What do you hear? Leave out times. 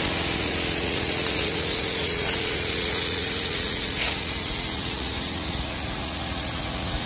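Pressure-pot sandblaster blasting abrasive in a loud, steady hiss, with a steady low drone beneath.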